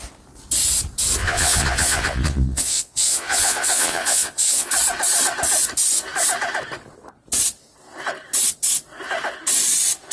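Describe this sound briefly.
Paint spray gun spraying green exterior paint onto a wall in many short on-off spurts of hiss as the trigger is pulled and released.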